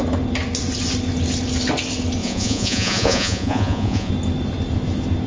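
Water running for about three seconds, over a steady low background hum.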